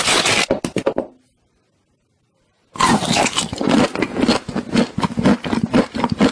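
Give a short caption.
Close-miked eating sounds.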